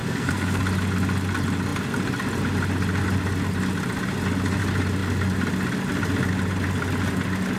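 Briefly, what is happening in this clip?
Kubota DC-70 Plus rice combine harvester running steadily while it cuts standing rice: a diesel engine's low, steady hum under busy mechanical noise.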